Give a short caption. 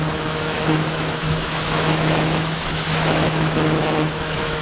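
Electric motor (Firepower 10 brushless outrunner) and spinning propeller of a Parkzone Radian RC glider, with wind rushing over the onboard camera's microphone.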